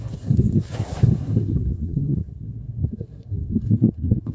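Wind buffeting the microphone in gusts, with a splashing hiss peaking about a second in as a weighted cast net lands on the river and sinks.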